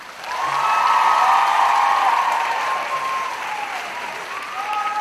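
Large audience applauding, with high drawn-out cheers rising and falling over the clapping. Loudest about a second in, easing off after the middle.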